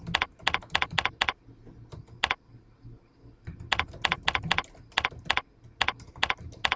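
Typing on a computer keyboard: a quick run of keystrokes, a lone key press, then a second longer run of keystrokes after a pause of about two seconds.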